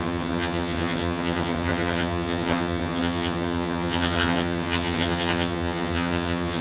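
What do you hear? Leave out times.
Rapid typing on a Razer Huntsman V2's linear red optical switches with PBT keycaps, a quick, even stream of soft key clicks. The keys are damped by sound-dampening foam and are practically silent, with no loud clacking.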